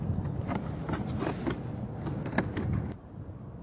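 Cardboard boxes being handled: scattered light taps, scrapes and clicks of cardboard over a low rumble, cutting off abruptly about three seconds in.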